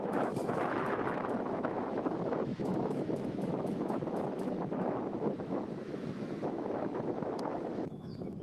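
Wind buffeting the microphone, a rushing noise that rises and falls in gusts and drops away about eight seconds in.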